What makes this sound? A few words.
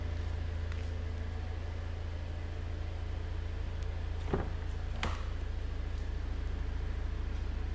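car door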